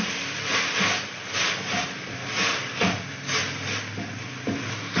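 A plastic spatula stirring and scraping chicken mince around a black wok, in repeated swishing strokes, over a light sizzle of the mince frying.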